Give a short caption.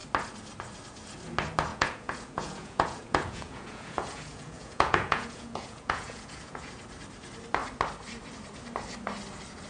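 Chalk writing on a chalkboard: faint clusters of quick taps and strokes, each cluster a word or letter group, with short pauses between them.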